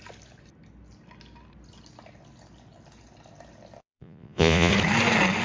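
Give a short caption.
Countertop blender crushing ice with liquid.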